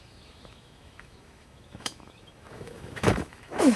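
A folding carp fishing chair tipping over backwards under a man sitting in it: a light click about two seconds in, a heavy thud a little after three seconds as chair and man hit the grass, then a short shout falling in pitch.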